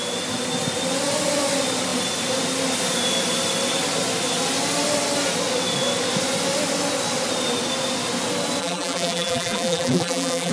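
Quadcopter's electric motors and propellers humming steadily in flight, the pitch wavering gently as the throttle changes. One brief louder sound comes near the end.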